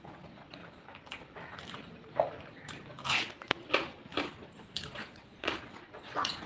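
Close-up crunching bites into a raw red onion and chewing: quiet mouth sounds at first, then a run of sharp crunches from about two seconds in.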